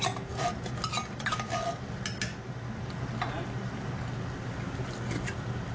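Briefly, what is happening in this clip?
Wooden spoon stirring cooked ground meat and canned soup in a large metal pot.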